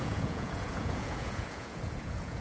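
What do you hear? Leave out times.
Ocean surf washing onto the beach, with wind rumbling on the microphone.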